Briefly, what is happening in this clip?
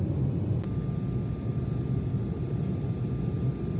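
Jet airliner cabin noise from a window seat over the wing: a steady low rush of the engines and airflow as the plane descends.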